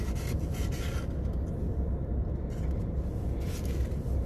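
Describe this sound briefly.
Handling noise from a fried chicken sandwich in a plastic takeout clamshell: rustling, rubbing and scraping of the container and bun with scattered clicks as the top bun is lifted off, over a low steady rumble.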